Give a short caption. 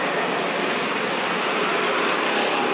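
Steady outdoor background noise, an even rush with a few faint high chirps.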